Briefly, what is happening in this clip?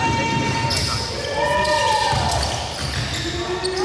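Basketball bouncing on a gym floor during play, the thuds echoing through a large hall, with players calling out to each other.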